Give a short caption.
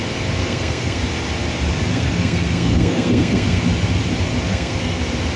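A steady low rumble of airliner jet engines from aircraft taxiing nearby.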